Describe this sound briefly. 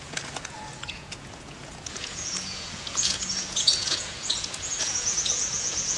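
Forest birds calling.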